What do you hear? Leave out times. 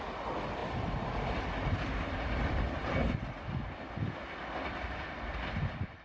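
Electric-hauled Indian Railways express train passing at speed.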